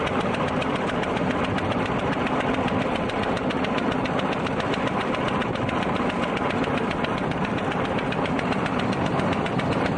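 Engine of a small narrow-gauge 'Kuli' rail motor trolley running steadily under way, with a fast, even clatter.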